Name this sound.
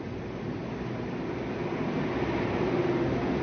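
rumble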